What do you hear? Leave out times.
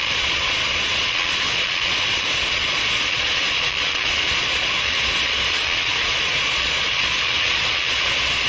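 Water jets of a pavement fountain spraying up from nozzles in the paving and splashing back onto the wet stones: a steady hiss of spray.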